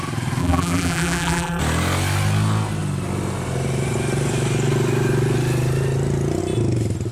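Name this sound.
motorcycle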